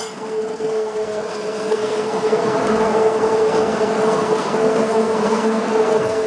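Electric hand blender running steadily in a stainless steel pot, blending soup, with a steady motor whine.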